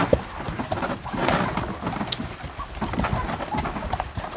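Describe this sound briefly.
Hoofbeats of a harnessed horse pulling a cart along a dirt trail, with frequent irregular clicks and rattles from the cart and harness.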